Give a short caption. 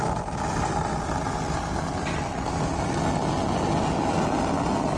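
Fingernails scraping across a chalkboard in long grating strokes.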